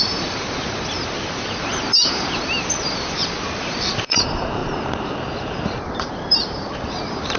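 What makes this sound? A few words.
bird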